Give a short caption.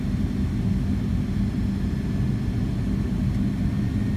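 Inside the cabin of a Boeing 757-200 on approach: a steady low drone of the turbofan engines and rushing airflow.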